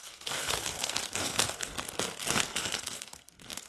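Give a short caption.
Packaging crinkling and rustling inside a cardboard box in irregular bursts with short pauses, as a border collie noses through the contents and a hand rummages inside.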